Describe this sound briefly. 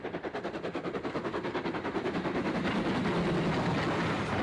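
A heritage train's coaches rolling past close by, their wheels clattering over the rail joints with sharp clicks.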